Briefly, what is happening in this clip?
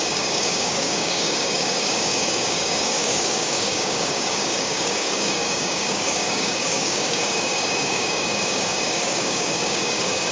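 Steady noise of a water pump and running water, with a faint steady high-pitched whine over it.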